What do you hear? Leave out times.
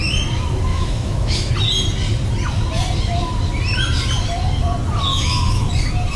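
Many birds chirping and calling all around, quick high chirps and short sweeping notes overlapping.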